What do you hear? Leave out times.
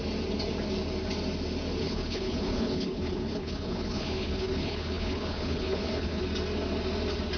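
Engine of a 5–6 ton tandem road roller running steadily as it compacts an aggregate base, a continuous drone with a strong low hum.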